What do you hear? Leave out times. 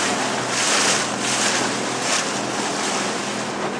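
Small motorboat's engine running steadily under way, with water rushing and splashing past the hull and gusts of wind on the microphone.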